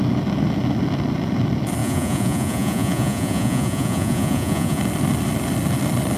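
Bunsen burner running on its hot flame with the air collar open: a steady, low rushing sound.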